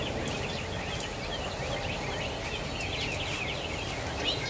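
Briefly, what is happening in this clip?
Spring field ambience: many small birds chirping throughout over a steady low background rumble.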